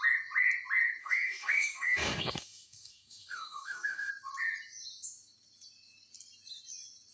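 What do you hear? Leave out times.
Birds calling.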